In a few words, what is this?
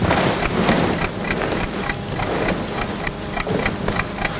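clock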